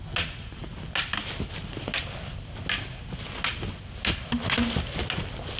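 Dry wood snapping: a run of sharp, irregular pops and cracks, roughly one every half second to a second.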